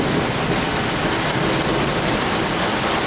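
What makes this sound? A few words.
thunderstorm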